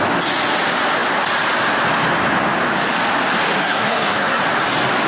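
Steady, loud roar of an ice hockey rink during play: skates on the ice and arena noise blended into an even hiss, with a few sharp clicks from sticks and puck.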